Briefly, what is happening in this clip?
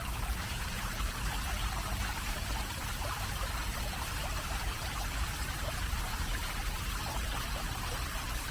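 Bell-shaped fountain jet pouring water in a steady, unbroken splash onto the metal grating over its basin.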